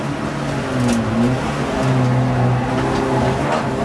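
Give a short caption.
Ford Fiesta XR2 race car's four-cylinder engine, heard from inside the cabin, pulling hard. Its pitch climbs steadily through each gear and drops sharply several times at gear changes and braking.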